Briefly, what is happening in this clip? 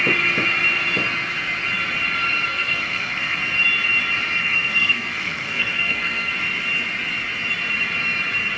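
N-scale model freight train rolling past: a steady high whir from the model locomotive's motor and the wagons' wheels running on the track.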